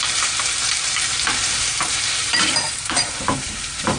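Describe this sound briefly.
Leftover stock anchovies sizzling in a frying pan with soy sauce and syrup, stirred with a wooden spoon that knocks and scrapes against the pan now and then.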